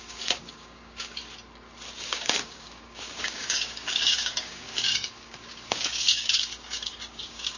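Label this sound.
metal parts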